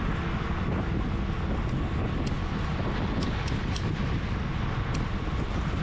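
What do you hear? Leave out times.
Wind noise on the microphone over the steady hum and road noise of a vehicle travelling along a road at an even pace, with a faint steady tone through it.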